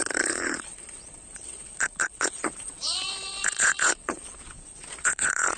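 Bleating animal calls, twice, among sharp crackles of dry twigs and brush underfoot.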